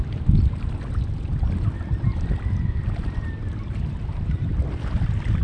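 Wind buffeting the microphone in a fluctuating low rumble, over the sound of water moving.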